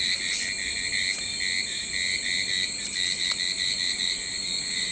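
Crickets chirping steadily in a night-time chorus: a high continuous trill with a lower band pulsing in short, rapid chirps. A couple of faint clicks.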